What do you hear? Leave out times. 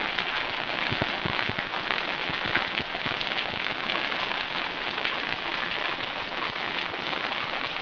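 Steady patter of falling water, with many small drips and a few louder ones scattered through it.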